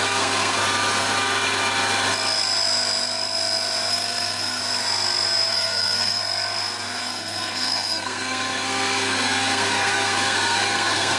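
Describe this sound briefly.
Wolf Precision Valve Refacer running: its motor hums steadily while the spinning grinding wheel grinds the face of a slowly turning exhaust valve, recutting it to a 30-degree face to remove a worn step.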